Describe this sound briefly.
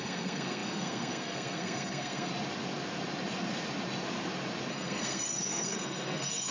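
Freight train of tank cars and open hopper cars rolling past on the rails.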